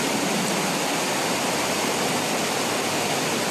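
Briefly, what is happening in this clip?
Steady outdoor background hiss with no distinct source.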